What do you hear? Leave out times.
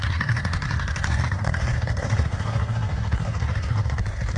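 Mega truck engines running hard at high revs as two trucks race over a dirt course, one of them a supercharged 'blower' engine; loud and continuous.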